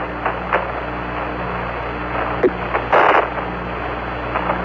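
Hiss and low hum of the Apollo 11 air-to-ground radio link between callouts, broken by sharp crackles of static, one short and one longer, about two and a half and three seconds in.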